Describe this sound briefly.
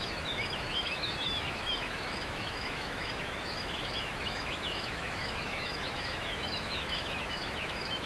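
Outdoor mountain ambience.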